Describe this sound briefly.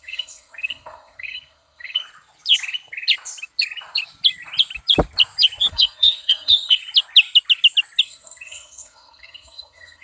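Bulbuls, the kutilang emas and kutilang sutra, singing.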